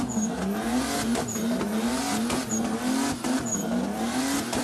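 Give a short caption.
Car engine held at high revs during a burnout, the revs surging up and falling back over and over, with sharp crackles and the hiss of spinning tyres.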